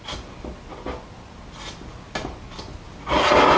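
A plastic card scraping thick epoxy filler across a metal motorcycle side panel in short, faint strokes. About three and a half seconds in, a much louder rush lasts under a second.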